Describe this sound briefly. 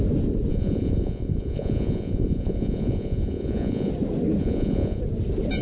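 Heavy wind rumble on the microphone over water churned by the paddles of a Kerala snake boat's large rowing crew.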